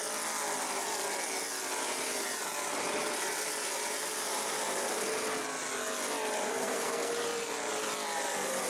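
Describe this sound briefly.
A field of Pro Late Model stock car V8 engines running at racing speed around a short oval, loud and continuous, with the engine pitches rising and falling as cars pass.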